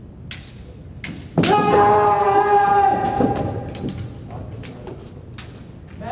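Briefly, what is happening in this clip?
Bamboo shinai clacking against each other a few times.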